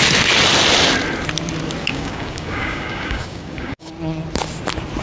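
A loud rustle of leaves and undergrowth lasting about a second and a half, followed by a short insect buzz, a fly or mosquito close to the microphone, and a few light clicks.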